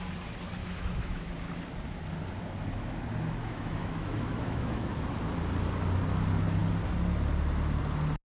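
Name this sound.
wind noise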